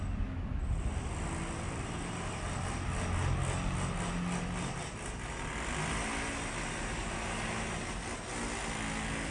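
Steady motor-vehicle engine hum with a continuous rushing noise, the low hum fading and returning a few times.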